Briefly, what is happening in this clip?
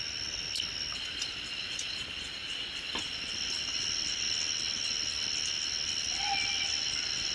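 Night insects calling in a steady chorus.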